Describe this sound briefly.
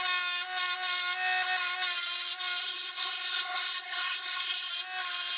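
DC 24V mini bead lathe's motor whining steadily at speed while a chisel cuts a spinning wooden blank, giving irregular rough scraping bursts over the whine.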